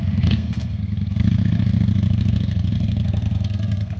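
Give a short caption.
Motorcycle engine running through its original exhaust with the baffle removed, a full-bodied note that is not very loud.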